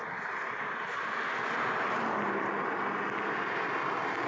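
BMW M140i's turbocharged straight-six and tyre roar as the car drives towards the microphone, growing louder over the first couple of seconds, with a steady engine note coming through about halfway in.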